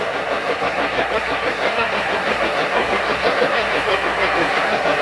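Bell H-13 Sioux helicopter running, its piston engine and turning main rotor making a steady sound with a rapid, even pulsing.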